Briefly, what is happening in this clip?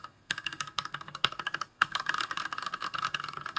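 Mechanical keyboard fitted with FEI Plus switches being typed on: fast runs of keystrokes alternate with slower, separate key presses. The switches are lubed, and in some passages also filmed.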